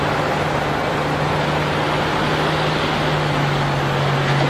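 Excavator diesel engine running with a steady drone under a broad hiss; its pitch dips slightly about four seconds in.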